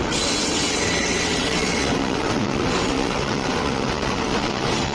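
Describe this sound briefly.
Indian Railways electric locomotive and its passenger coaches rolling past close by as the express slows into the station.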